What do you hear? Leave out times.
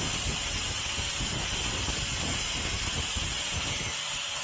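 Electric angle grinder with a grinding disc grinding the steel of an adjustable wrench held in a bench vise: a steady, high, hissing whine of disc on metal.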